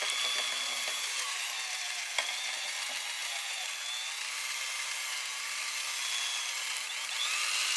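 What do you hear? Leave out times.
Electric hand mixer running as its beaters whip cream cheese in a glass bowl, a steady whir with a wavering pitch.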